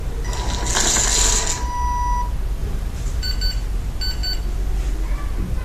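Small DC motor whirring and rattling through its rack-and-pinion gearing as it slides the prototype door open, for about two seconds. It is followed by two short, high piezo buzzer beeps less than a second apart, signalling that the door is open.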